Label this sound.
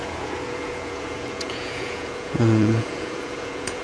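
machine hum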